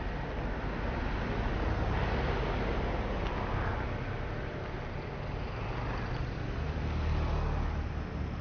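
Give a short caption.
Street traffic: motorbikes and cars passing on the road, a steady low rumble that swells a little as vehicles go by.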